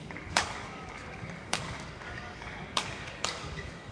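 Badminton rally: rackets striking the shuttlecock in turn, a sharp crack about every second, four clear hits in all, the last two close together.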